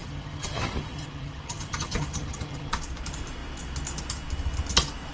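Computer keyboard typing: soft, scattered key clicks, with one sharper click near the end.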